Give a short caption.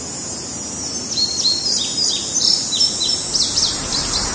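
Outdoor nature ambience fading in: a steady, high insect drone of crickets or cicadas.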